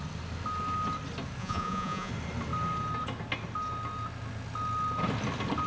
Berlin, Gardens of the World, path toward Italian Garden - construction of English garden
the English garden is under construction. a bulldozer whirr behind the fence. it's working hard, pushing dirt, leveling ground. the sounds of the construction site were to be hear all around the gardens area.